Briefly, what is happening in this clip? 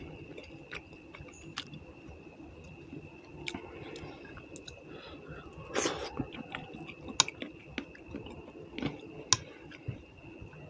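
Close-miked mouth sounds of a person chewing and eating rice with puti fish curry: wet smacks and small clicks at an irregular pace.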